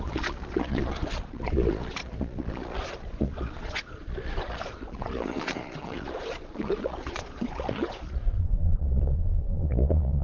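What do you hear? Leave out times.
Double-bladed kayak paddle dipping and pulling through water: irregular splashes and drips, with wind rumbling on the microphone.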